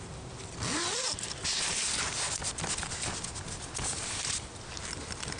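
Tent door zipper being run along in several short pulls, each a quick rasp.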